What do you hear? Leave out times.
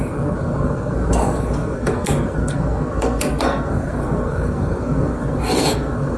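Hand tools and small metal parts clicking and tapping while the bolts of a motorcycle phone mount are fitted.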